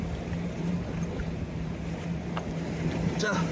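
A boat engine drones steadily and low in the distance over wind and the wash of the sea. A single short spoken word comes near the end.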